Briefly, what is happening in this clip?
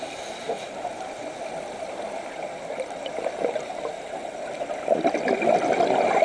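Underwater bubbling and gurgling, likely from a diver's exhaled bubbles, heard through an underwater camera.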